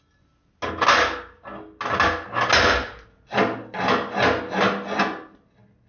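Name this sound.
angle grinder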